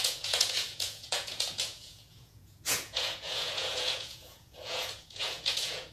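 Dachshund snorting and sniffing close by in several irregular breathy bursts.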